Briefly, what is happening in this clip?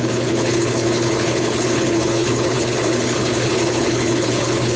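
Small metal lathe running steadily with a constant hum while a workpiece is turned down to size.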